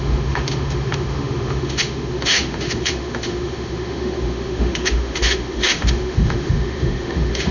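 Soft pastel stick scraping and rubbing across a board in short, irregular strokes, faint, over a thin steady hum.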